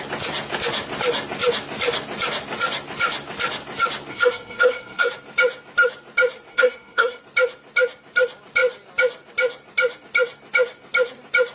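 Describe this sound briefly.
Old single-cylinder diesel engine running.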